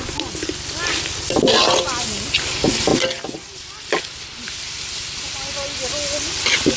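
Metal spatula scraping and clanking irregularly against a steel wok as duck meat stir-fries, over a steady sizzle.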